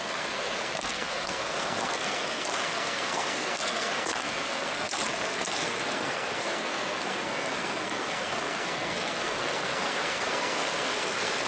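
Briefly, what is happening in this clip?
A shallow mountain river running over rocks and gravel bars, a steady rushing of water.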